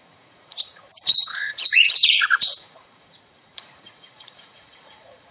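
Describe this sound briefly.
Birds calling in short bursts of chirps and whistles.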